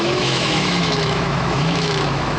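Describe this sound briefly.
Pickup truck's engine under full load pulling a weight-transfer sled.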